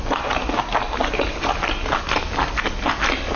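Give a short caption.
Close-up chewing and biting of sauce-dipped dumplings: rapid, wet mouth clicks and smacks, with a steady low hum underneath.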